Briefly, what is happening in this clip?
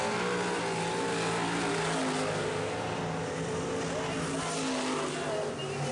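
Several dirt-track stock cars' V8 engines running hard in a race, their pitch rising and falling as the cars accelerate down the straights and lift into the turns, with more than one engine heard at once.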